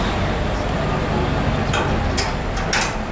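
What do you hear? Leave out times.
Heritage train moving along the track: a steady running rumble.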